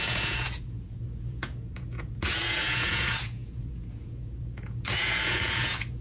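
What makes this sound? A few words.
electric screwdriver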